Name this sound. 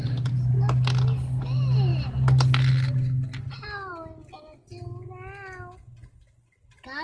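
voice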